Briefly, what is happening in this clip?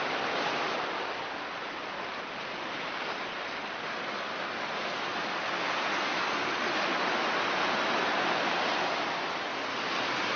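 Sea water washing against the shore.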